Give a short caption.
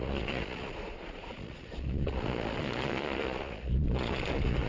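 Wind buffeting the microphone of a ski-mounted action camera, mixed with skis scraping and hissing over packed snow on a downhill run.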